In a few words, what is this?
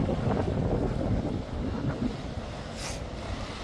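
wind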